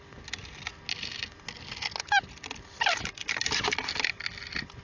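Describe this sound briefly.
Handling of a hard-shell portable record player case: irregular clicks, knocks and scrapes as the lid is shut and the case is turned over on a bench.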